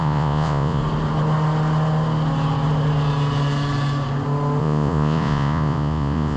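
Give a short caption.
A Strictly Stock Mini race car's four-cylinder engine heard from inside the cockpit, running at steady part throttle at caution pace, its pitch drifting slowly up and down.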